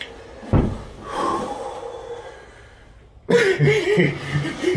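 A man breathing out hard from the burn of an extremely hot chili pepper, with a short thump about a second in. A man's voice comes in from about three and a half seconds.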